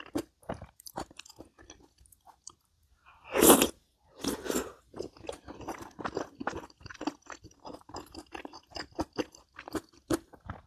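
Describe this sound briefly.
A person eating close to the microphone: steady chewing and crunching, made of many short clicks, with a few louder, longer bursts.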